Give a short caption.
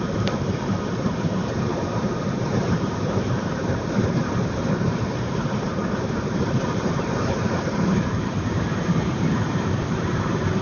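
Steady engine, tyre and wind noise heard inside a car's cabin cruising on a highway at about 125 km/h.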